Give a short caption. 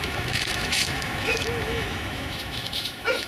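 Dog whining faintly.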